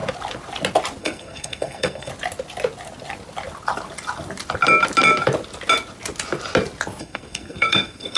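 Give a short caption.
Dogs eating and licking from ceramic bowls: irregular clinks and knocks of tongue and muzzle against the dishes, some with a short ringing tone.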